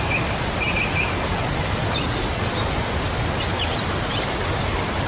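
Steady rushing of a waterfall, an even, unbroken roar of falling water, with a few faint bird chirps now and then.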